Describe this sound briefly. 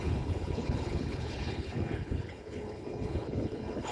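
NCA freight train wagons rolling slowly past with a steady low rumble.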